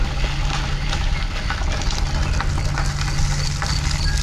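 A steady low motor hum starts just after the beginning, over constant crackling, rumbling outdoor noise.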